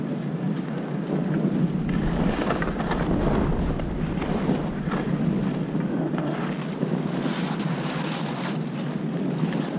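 Wind rushing over the microphone of a moving skier, with skis hissing and scraping over snow in repeated short scrapes.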